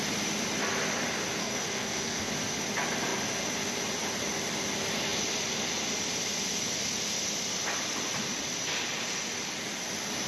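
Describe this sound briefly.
Belt conveyors of a MiTek CDS jig line running: a loud, steady mechanical drone, with a handful of sharp knocks scattered through it.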